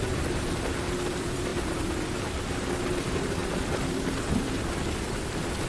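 Heavy rain falling on a car's roof and windows, heard from inside the car. Underneath it run a low rumble and a faint steady hum.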